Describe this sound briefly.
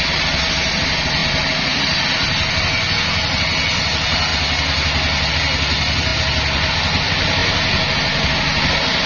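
Bandsaw36 band sawmill running steadily, its blade sawing through a mahogany log.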